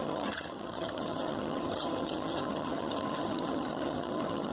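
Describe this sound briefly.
Steady hiss and hum of room noise.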